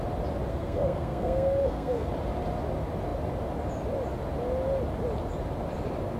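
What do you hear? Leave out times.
A pigeon cooing in three short repeated phrases of soft arching notes, over a steady low rumble.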